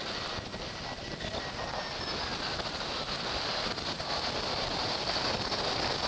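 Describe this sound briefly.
Rushing airflow over a hang glider in flight, heard as wind noise on the glider-mounted camera's microphone: a steady rush with constant buffeting.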